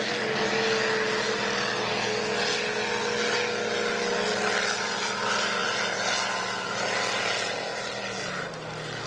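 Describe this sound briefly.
Several racing boats' high-horsepower engines running flat out, a loud steady drone with more than one pitch at once that slowly shifts.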